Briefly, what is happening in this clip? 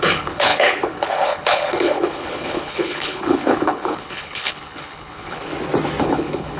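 Scattered light clicks and taps with some rustling, as a shoulder strap is clipped onto a handbag.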